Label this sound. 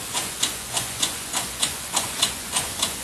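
ticking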